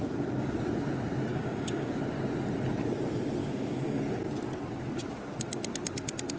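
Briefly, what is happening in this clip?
Steady rush of a small creek's flowing water.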